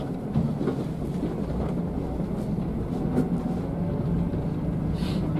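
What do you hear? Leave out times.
Inside a Scania K360 coach moving slowly over a broken, potholed road: the diesel engine runs low and steady under a constant rumble and rattle from the body and fittings, with a few sharper knocks as the wheels drop into holes.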